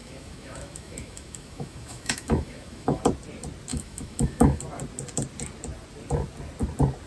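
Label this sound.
hand tool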